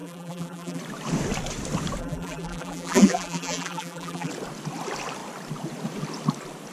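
River water running and rippling along a gravel shore, with wind on the microphone and a few light knocks, the loudest about two and a half seconds in.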